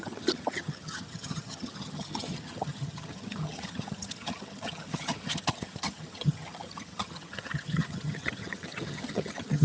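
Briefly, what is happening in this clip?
A St Bernard eating eggs: faint, irregular clicks and crunches of chewing and biting.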